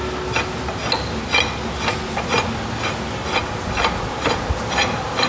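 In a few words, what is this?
lathe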